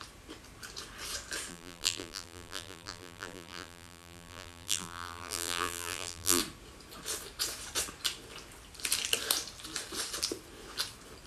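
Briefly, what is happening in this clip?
A person biting and chewing braised pork ribs close to the microphone: many short, irregular wet clicks and smacks of mouth and meat.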